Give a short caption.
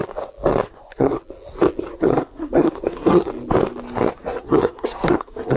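A person biting and crunching ice close to the microphone: a fast run of sharp cracks and chewing crunches.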